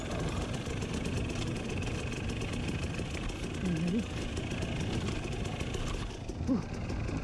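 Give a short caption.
Dirt bike engine ridden on a trail, its pitch rising and falling as the throttle is worked.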